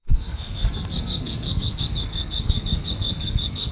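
Cricket chirping in an even high-pitched pulse, about six chirps a second, over a low rumble. It starts with a loud low thump and cuts off abruptly.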